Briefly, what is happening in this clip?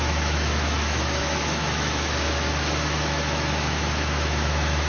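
Extrusion laminating machine for aseptic liquid packaging board running: a loud, steady mechanical hum with a deep drone under a constant rushing machine noise.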